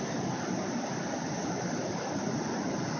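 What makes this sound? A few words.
waterfall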